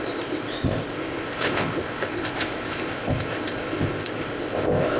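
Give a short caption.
Scattered knocks and clicks of work and handling.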